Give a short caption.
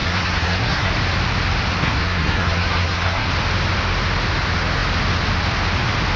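Cessna 140A's single piston engine and propeller running steadily, with loud rushing wind over a microphone on the left wing. The engine drone stays level throughout, with no change in power.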